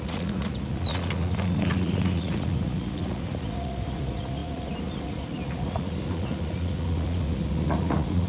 Antonienstraße, Bitterfeld-Wolfen, Deutschland - chemical nature
A recording of a seemingly intact natural habitat dwelling over chemical waste in the polluted grounds of Bitterfeld. If you go down to the ground, you get the smell of strange evaporations.
Binaural mix from an ambisonic recording with a Sennheiser Ambeo